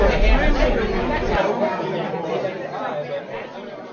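Chatter of several voices, fading steadily away to near silence.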